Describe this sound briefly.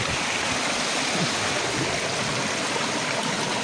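Shallow stream water running steadily over rocks, a constant rushing noise.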